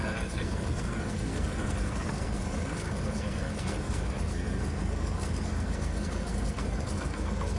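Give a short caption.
Cessna 172's piston engine and propeller at low power, a steady drone heard inside the cabin while the plane slows and taxis off the runway. Faint voices come through briefly a few times.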